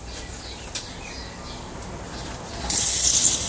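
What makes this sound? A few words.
nestling bird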